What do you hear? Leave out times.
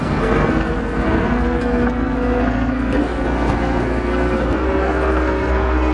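Skid steer loader engine running steadily while the machine works, its pitch shifting a few times.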